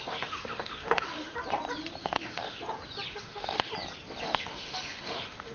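Chickens: chicks peeping over and over in short falling chirps, with a lower clucking call near the end, over scattered sharp clicks.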